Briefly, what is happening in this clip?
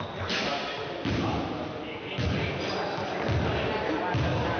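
Indistinct voices echoing in a large sports hall, with a few sharp thuds of balls scattered through.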